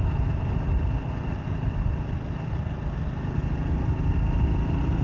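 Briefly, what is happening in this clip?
Road traffic heard from among the vehicles.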